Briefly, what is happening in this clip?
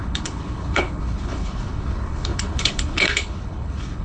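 Socket ratchet clicking in irregular runs while bolts are done up on a motorcycle's rear wheel.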